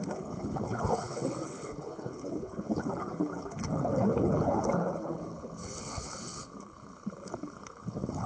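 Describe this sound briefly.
Scuba diver breathing through a regulator underwater.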